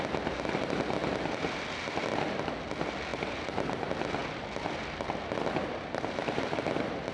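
Aerial fireworks going off: a dense, continuous run of rapid pops and crackles from bursting shells.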